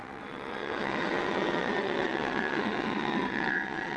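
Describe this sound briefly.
Modern low-floor articulated tram (Gothenburg M32) passing close and pulling away.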